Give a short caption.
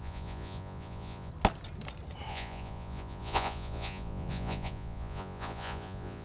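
Zip ties on a boxed bicycle being cut with a utility knife.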